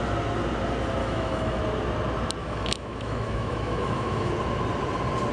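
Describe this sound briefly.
Interior running sound of an E233 series 3000 electric train: the traction motor whine sinks slowly in pitch as the train slows, over a steady low rumble with occasional clicks from the wheels and track.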